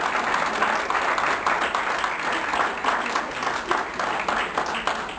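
A small group of people applauding, a dense patter of hand claps.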